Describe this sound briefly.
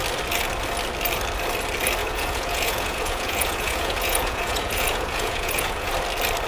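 Bicycle being pedalled along a road.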